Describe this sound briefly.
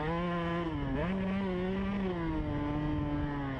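2003 Suzuki RM125's two-stroke single-cylinder engine being ridden hard, its pitch climbing steeply and dropping back again and again as the rider runs up through the gears, shifts and backs off.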